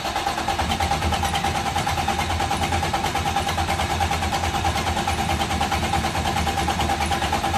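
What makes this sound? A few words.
diesel engine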